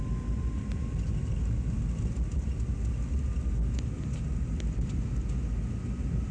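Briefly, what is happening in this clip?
Airliner's takeoff roll heard from inside the cabin: the engines at takeoff power and the wheels rumbling on the runway, growing steadily louder as the plane speeds up. A thin whine rises slowly in pitch through the run.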